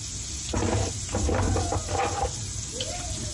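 Sausages sizzling in a frying pan, a steady hiss. Between about a half and two and a half seconds in there are a few short knocks and clatters as seasoning containers are handled.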